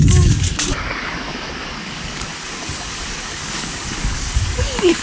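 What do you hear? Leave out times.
Steady hiss of rain falling on the jungle foliage.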